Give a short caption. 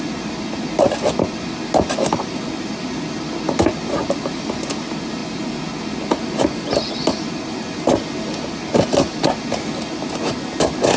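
Hard-to-open parcel packaging being worked at by hand: scattered, irregular clicks and knocks.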